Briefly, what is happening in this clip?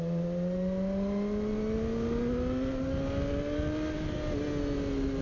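Suzuki GSX-R sport bike's inline-four engine heard from the rider's seat while riding.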